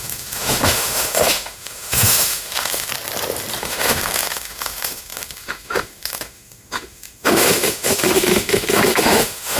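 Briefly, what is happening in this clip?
Dry oil palm fronds and leaf litter crunching and crackling in an irregular run.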